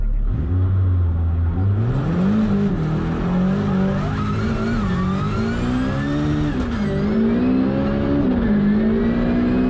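Nissan Silvia S15 drift car's engine, heard from inside the cabin: it runs low and steady for about two seconds, then the revs climb as the car accelerates away. After that they rise and fall several times as the throttle is worked.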